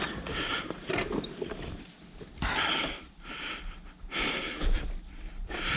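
Heavy breathing: a few breaths in and out, about a second and a half apart, with quiet gaps between.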